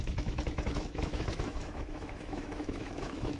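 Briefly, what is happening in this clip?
Mountain bike rolling down a rough dirt trail: wind buffeting the camera microphone, with a rattle of knocks from the tyres and frame over stones and roots, and a steady hum underneath.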